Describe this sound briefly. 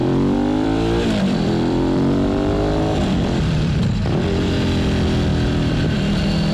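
Ducati Scrambler Desert Sled's air-cooled 803 cc L-twin through a full Termignoni exhaust, heard close to the muffler while riding. The engine pulls up through the revs again and again, its pitch rising in each gear and dropping sharply at each shift or throttle-off, over road and wind noise.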